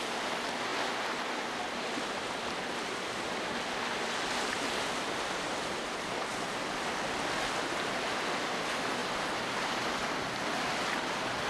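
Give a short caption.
Waves and rushing water with wind-like noise.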